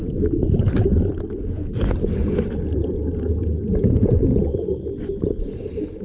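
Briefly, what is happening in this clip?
Muffled underwater sound picked up through a camera housing.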